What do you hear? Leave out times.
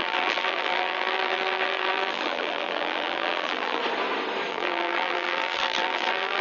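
Subaru Impreza WRX STI rally car's turbocharged flat-four engine, heard inside the cabin, driven hard on a snowy stage.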